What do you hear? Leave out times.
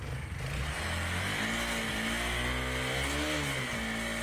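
TVS 4V single-cylinder motorcycle engine cold-started on the electric starter: two short bursts of cranking.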